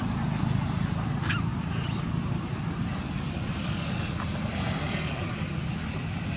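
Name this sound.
monkey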